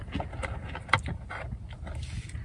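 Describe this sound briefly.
A person chewing and biting food close to the microphone: soft wet mouth clicks.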